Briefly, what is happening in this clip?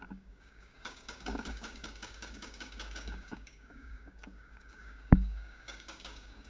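Airsoft gunfire in an indoor arena: long runs of rapid, evenly spaced clicking, typical of airsoft guns firing full-auto, in two stretches.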